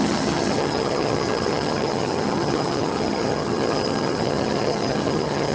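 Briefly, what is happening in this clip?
Jet airliner engines running on an airport runway.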